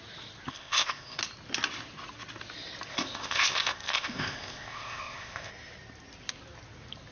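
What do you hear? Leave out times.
Cooked river crab shell cracking and crunching as it is broken apart by hand and bitten.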